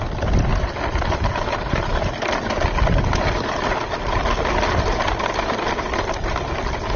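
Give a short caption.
Plastic toy truck-and-trailer wheels rolling over rough, cracked road surface: a steady low rumble with scattered clicks and rattles.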